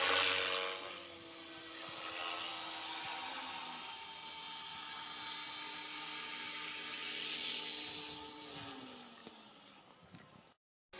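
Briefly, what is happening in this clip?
Radio-controlled model helicopter flying, its motor and rotor whine shifting in pitch as it manoeuvres.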